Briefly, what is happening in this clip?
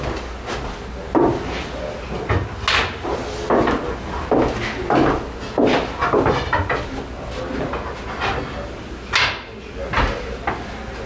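Wooden slats and braces of a folding field bed knocking and clattering against the wooden frame as they are set in place: about a dozen sharp knocks at uneven intervals.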